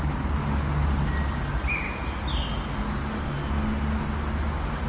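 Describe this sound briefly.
Outdoor ambience: short bird chirps now and then over a steady low rumble.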